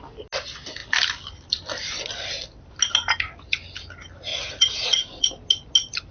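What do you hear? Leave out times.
People chewing food close to a clip-on microphone.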